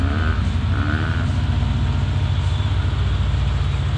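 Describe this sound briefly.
Off-road 4x4's engine running low and steady while rock crawling.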